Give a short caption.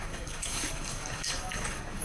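People eating chicken curry and rice with their hands: chewing and wet mouth sounds.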